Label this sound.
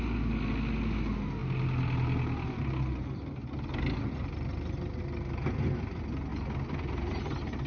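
tractor engine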